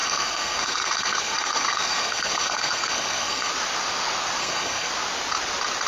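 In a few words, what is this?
pot lid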